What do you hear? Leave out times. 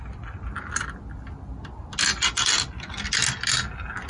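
Marbles running down a plastic marble run, clicking and rattling through the tubes and tracks in repeated bursts of quick clicks with short gaps between.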